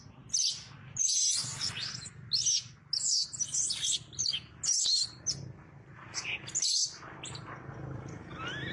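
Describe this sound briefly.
Infant macaque screaming in distress as its mother handles it and steps on it.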